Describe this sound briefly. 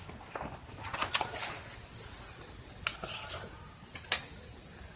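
An insect trilling steadily at a high pitch, with a few light clicks and paper rustles as a notebook page is turned over.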